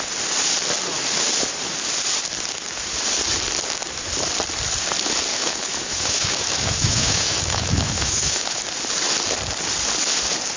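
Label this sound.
grass rustling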